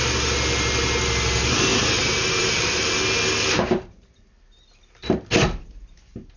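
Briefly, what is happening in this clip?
Cordless drill boring a hole through plywood with a large bit, held square so both cutting edges bite, running steadily with a slightly wavering whine.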